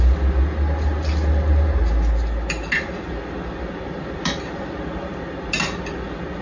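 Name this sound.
utensils on glass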